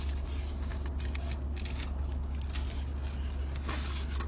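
Steady low road rumble inside a moving car's cabin, with scrapes and knocks from a foam packaging box being handled and opened.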